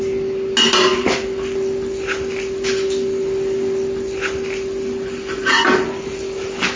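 Cookware clinking and clattering at a kazan (cauldron) of steaming plov covered with an upturned bowl: a handful of separate knocks, the loudest about five and a half seconds in. A steady faint hum runs underneath.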